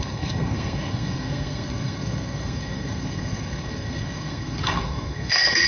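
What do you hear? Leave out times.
Saucepan of water at a rolling boil, bubbling steadily.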